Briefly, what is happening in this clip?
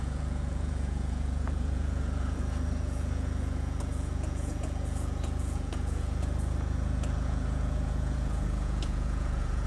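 Mitsubishi Eclipse GS-T's turbocharged 2.0-litre four-cylinder engine idling steadily, a low even hum, with scattered light clicks over it.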